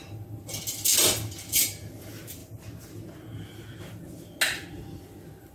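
Short clinks and knocks of kitchen utensils on crockery: a serving spoon knocking against a ceramic bowl and plate while rice is served, loudest a little over half a second in, then one sharp clink near the end as metal tongs go into the camp oven.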